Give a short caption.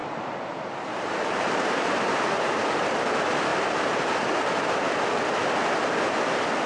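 Mountain stream water flowing.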